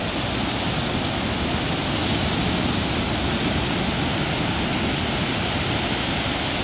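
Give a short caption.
Ocean surf breaking and waves washing up a sandy beach: a steady rushing hiss that swells slightly now and then.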